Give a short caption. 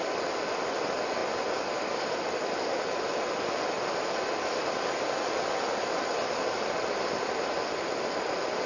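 Delta Speed XS RC flying wing heard from its onboard camera in flight: its motor and propeller run with a steady whine, mixed with rushing airflow.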